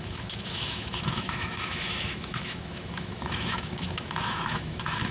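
Paper being folded and creased by hand: faint rustling with scattered small scratches and ticks as fingernails press along the fold of a paper airplane's wing, over a steady low hum.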